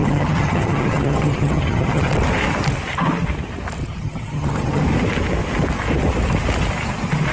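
Wind buffeting the microphone and tyres rumbling over a dirt trail as a mountain bike descends at speed, with scattered clicks and rattles from the bike over bumps.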